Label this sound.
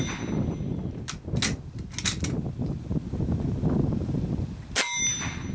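rifle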